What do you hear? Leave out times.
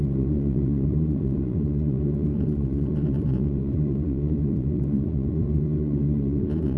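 Steady airliner cabin noise heard from a window seat: a constant low rumble of jet engines and airflow.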